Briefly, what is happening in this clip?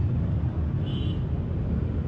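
Steady low outdoor background rumble.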